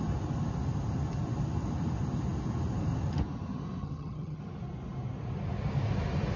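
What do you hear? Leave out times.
Johnson Controls gas furnace running with a steady low hum during its third ignition try.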